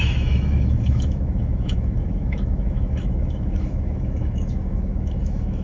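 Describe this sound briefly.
Chewing and wet mouth sounds of someone eating chicken wings: scattered soft clicks and smacks.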